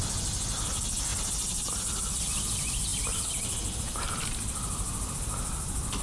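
Insect chorus: a steady, finely pulsing high buzz that eases a little about midway. Faint bird chirps come through above it.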